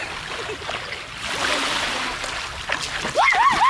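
Shallow surf lapping at the shore and feet splashing through the water. Near the end, three loud high-pitched shrieks, each rising and falling, from a child playing in the water.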